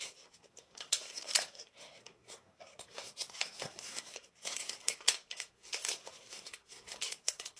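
Origami paper being folded in half and creased by hand, with irregular crisp rustles and crackles.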